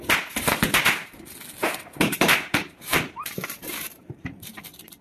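Fireworks crackling and popping in an irregular string of sharp bursts.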